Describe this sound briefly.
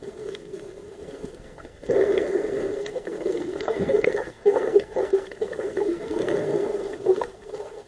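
Muffled underwater bubbling and water movement heard by an underwater camera, coming in bursts.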